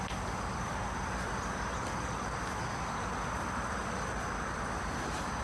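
Steady outdoor chorus of insects droning in woodland, with thin continuous high-pitched tones, unchanging throughout. A single short click sounds about a third of half a second in.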